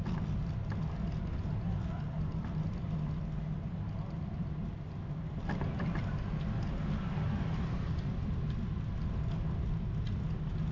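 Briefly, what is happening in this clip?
Steady low rumble of wind buffeting the microphone of a camera riding on a moving bicycle, with faint street noise underneath.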